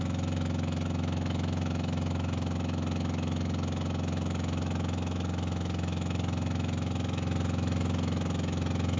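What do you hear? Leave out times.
Inboard engine of an outrigger motorboat (bangka) running steadily while the boat is under way, a constant low hum with no change in speed.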